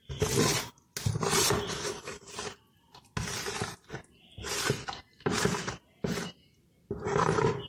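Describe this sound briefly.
Thick wet cornstarch paste being scooped and poured from a cloth-lined bowl into a plastic container.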